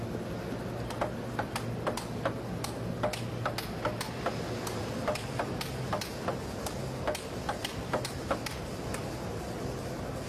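Table tennis ball clicking sharply off bats and table in quick, irregular succession, about three contacts a second for some eight seconds, as in a rally. A low steady hum runs beneath.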